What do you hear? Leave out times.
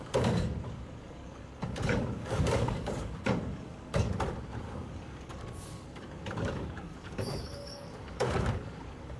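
Diesel engine of a Mack LR garbage truck running while the Heil Curotto-Can arm grabs, lifts and tips a trash cart, with a series of sharp clanks and bangs from the arm and cart.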